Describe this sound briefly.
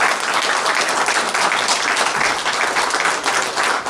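Audience applauding: many hands clapping at once, dense and irregular.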